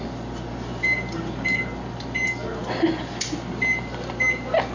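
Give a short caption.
Microwave oven keypad beeping a few times with short, even beeps.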